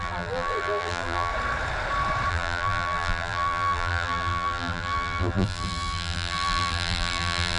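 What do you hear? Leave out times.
Wind rushing over the microphone and street traffic noise while riding a bicycle in city traffic.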